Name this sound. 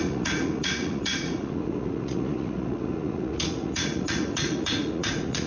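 hammer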